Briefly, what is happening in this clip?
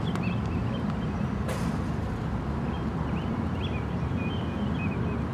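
Outdoor ambience.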